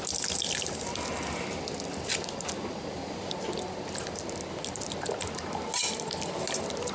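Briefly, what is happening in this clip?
Metal spoon clinking and scraping against a stainless steel mixing bowl as a spicy dressing is stirred.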